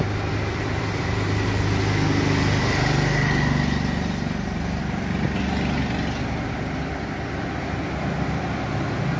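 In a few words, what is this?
traffic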